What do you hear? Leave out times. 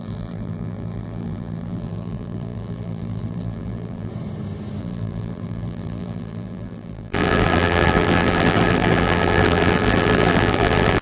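Sawdust drying line of a wood pellet plant running: a steady industrial drone with a constant low hum from the exhaust cyclone stack.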